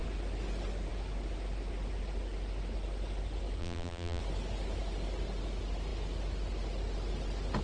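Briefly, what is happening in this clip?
Steady rush of wind and breaking surf on the beach.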